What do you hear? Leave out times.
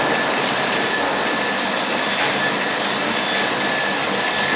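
Chaodi dry-cleaning machine running: a steady, even mechanical hiss and rattle with a faint steady tone, as liquid sprays inside the drum.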